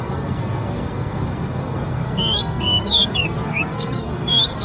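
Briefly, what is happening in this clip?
Oriental magpie-robin singing.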